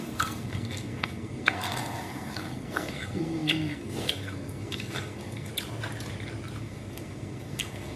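Close-up eating sounds: chewing and crunching of food, with scattered small clicks and crackles as rice and tripe are eaten by hand.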